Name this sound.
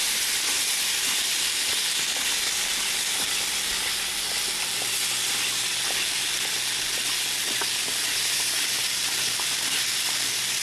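sizzling gravy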